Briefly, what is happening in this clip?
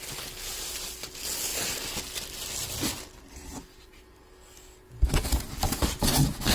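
Clear plastic wrapping crinkling and tearing as a board game play mat is unwrapped by hand, close to the microphone, with irregular rustles and knocks of handling.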